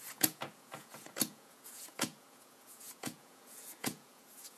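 2014 Bowman Chrome football cards being flipped through one at a time, each card slid off the stack with a short crisp flick, about one a second.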